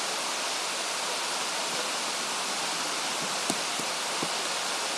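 Steady rushing of a river, an even wash of water noise, with three faint clicks a little past halfway through.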